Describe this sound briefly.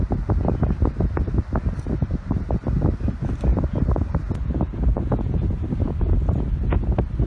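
Strong wind buffeting the microphone.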